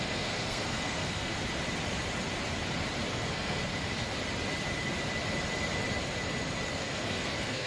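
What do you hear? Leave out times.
Hurricane wind blowing hard and steadily over a flooded street, a constant rushing roar with wind buffeting the microphone.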